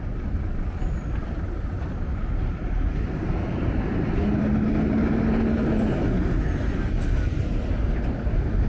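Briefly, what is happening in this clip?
Road traffic with a heavy diesel truck driving past close by.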